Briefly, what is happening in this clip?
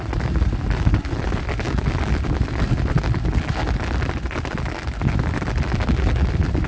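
Wind buffeting the microphone: a steady low rumble that swells and dips with the gusts.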